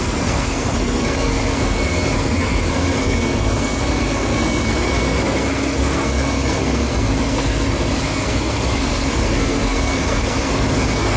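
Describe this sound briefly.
Electric rotary car polisher running steadily as its foam pad buffs car paint: a constant motor hum.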